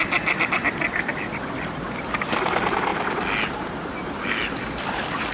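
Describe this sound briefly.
Mallard ducks quacking.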